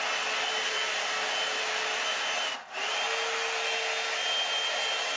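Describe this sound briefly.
Revlon One-Step hair dryer brush running, a steady blowing rush of air with a fan-motor hum.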